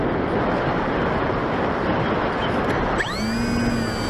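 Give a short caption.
Loud wind rush over an onboard camera on an electric RC glider in flight.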